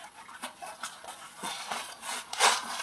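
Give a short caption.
Knobby CST Jack Rabbit bicycle tire being pushed onto its rim by hand.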